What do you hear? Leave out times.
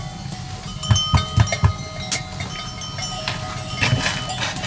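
Livestock bells ringing continuously, tinkling and clanking.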